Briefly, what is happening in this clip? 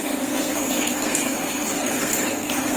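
Steady faint hiss with a low hum, under light scratching of a charcoal pencil on paper.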